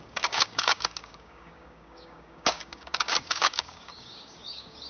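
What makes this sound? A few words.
airsoft rifle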